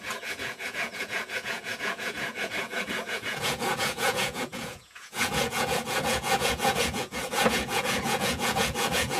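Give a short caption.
Hand saw cutting through wood with quick, steady back-and-forth strokes.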